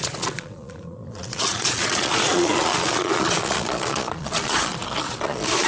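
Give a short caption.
Packaging rustling and crinkling in several bursts with short pauses, as a hand rummages in a cardboard box and pulls out an item.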